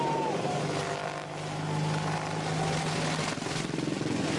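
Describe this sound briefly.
AH-64 Apache attack helicopter flying low overhead: loud, rapid rotor beat over the steady drone of its twin turboshaft engines.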